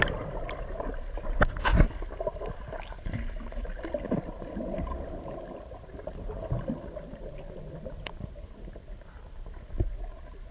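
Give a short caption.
Muffled underwater sound from a submerged camera.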